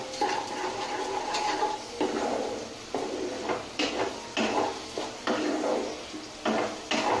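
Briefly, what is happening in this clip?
Wooden spatula stirring and scraping a thick onion-tomato masala in a metal kadai.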